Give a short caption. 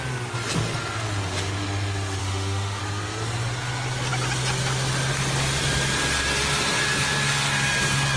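1960s 15 hp Evinrude two-stroke outboard motor running hard on a jon boat that is carving circles. Its pitch dips and rises as the boat turns and passes.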